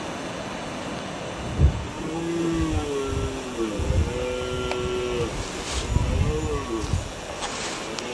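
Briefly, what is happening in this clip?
Red stag roaring during the rut.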